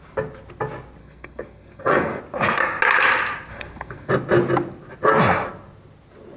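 A new front shock absorber being handled and worked into place on an LML Vespa NV scooter's front suspension, with knocks and scraping as its top plate meets the metal mounting. A few light clicks come first, then several louder clattering clusters in the middle.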